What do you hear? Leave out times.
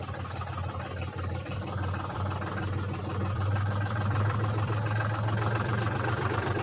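Deutz-Fahr Agrolux 45 tractor's 3000 cc diesel engine running steadily as the tractor drives along pulling a rear cultivator.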